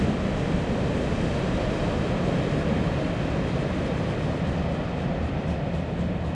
Train Passing By (Krippen)
A train passing by in the area of Krippen, Germany. It's like ab and flow. But with a train!
close-proximity, train, train-passing-by